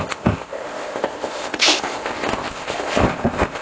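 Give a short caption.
Irregular knocks and thumps of cushions and a tabletop being handled and set in place as a pop-up camper's dinette is made into a bed.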